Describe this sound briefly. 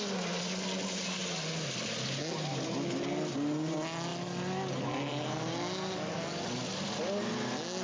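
Several folkrace cars racing on a gravel track, their engines revving up and dropping back as they accelerate and shift, overlapping one another.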